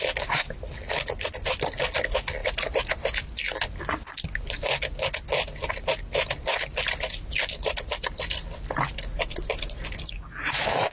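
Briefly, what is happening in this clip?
Close-miked eating sounds: a person chewing and crunching food with steady small wet clicks.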